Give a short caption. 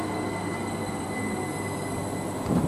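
A Class 387 Electrostar electric multiple unit passing close by, with a dense steady rumble of wheels on rail and a thin steady high whine.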